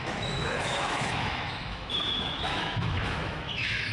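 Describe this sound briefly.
Squash rally: the ball is struck by rackets and smacks off the court walls in a run of sharp thuds, with sports shoes squeaking briefly on the wooden floor several times.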